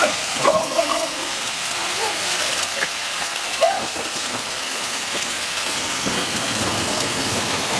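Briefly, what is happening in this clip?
Steady heavy rain falling.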